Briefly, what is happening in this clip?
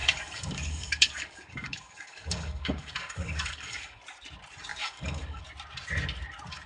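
A hand splashing and rummaging in shallow water in a basin of live crabs, with irregular sharp clicks and scrapes of shells and legs throughout.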